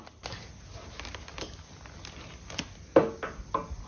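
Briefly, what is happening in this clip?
Irregular knocks, taps and clunks as a rubber filler-neck hose is worked onto the filler opening of a new steel fuel tank and its hose clamp is fitted with a screwdriver.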